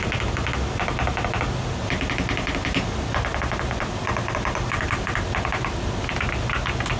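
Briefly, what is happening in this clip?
Typing on a Preflow Archon AK74 full-size mechanical keyboard: fast, continuous runs of key clacks broken by short pauses between bursts.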